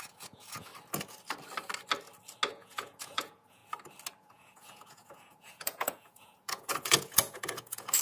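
Socket ratchet clicking as the nut on a lawn tractor's steering sector gear is snugged down. Scattered light clicks at first, then a quicker run of clicks from about six and a half seconds in.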